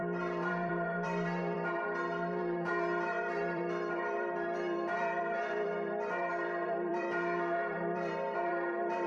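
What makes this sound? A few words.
church bells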